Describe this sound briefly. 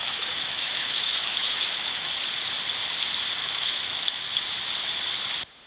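River water rushing over a riffle, a steady hiss.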